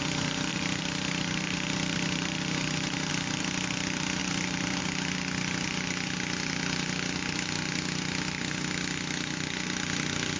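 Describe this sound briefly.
Garden tractor's engine running steadily at a constant pitch under load as it drags a weight sled down a dirt pulling track.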